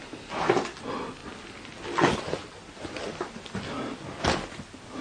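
Scattered knocks, scuffs and rustling of someone moving about and handling things, with three louder knocks about a second, two seconds and four and a half seconds in, the middle one the loudest.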